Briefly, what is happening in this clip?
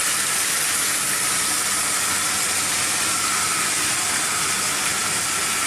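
Several Märklin H0 model trains running together on vintage stamped-metal M-track: a steady rolling rush of wheels on the metal rails with a faint motor whine, swelling a little as trains pass closer.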